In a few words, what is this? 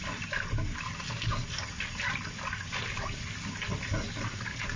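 water tap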